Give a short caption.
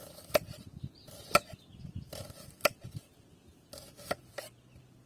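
Kitchen knife slicing through a halved onion on a wooden cutting board.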